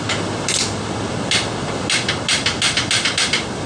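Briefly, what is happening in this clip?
Socket ratchet clicking in several quick runs of strokes with pauses between, as the motor-mount bolts on an engine are run down toward their 45 ft-lb torque.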